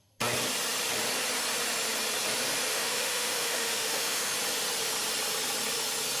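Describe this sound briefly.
A Maxwell 355 mm cut-off machine's brushed motor test-run on freshly fitted replacement carbon brushes.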